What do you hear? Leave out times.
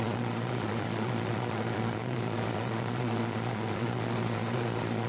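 Steady, unchanging machine hum with a strong low drone and an even rush of air, from the fans and equipment of a robotic spray-painting booth.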